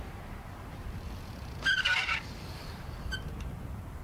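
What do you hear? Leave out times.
Strong wind buffeting the microphone in a dense low rumble, with a BMX bike's tyres rolling over a concrete bowl underneath.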